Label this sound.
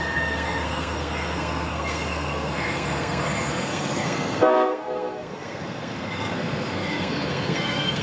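train horn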